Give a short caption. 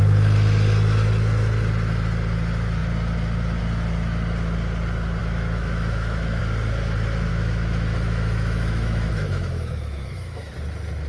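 2006 TUG MA50D25 baggage tow tractor's engine running as the tractor drives, with a steady pitch.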